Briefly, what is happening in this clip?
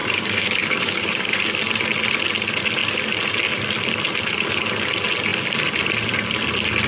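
Pot of sweet potato chunks in water at a steady bubbling boil.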